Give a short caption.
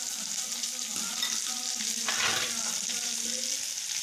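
Sliced onions, dried red chillies and curry leaves sizzling in hot oil in a clay kadai, stirred with a metal ladle that scrapes the pot now and then.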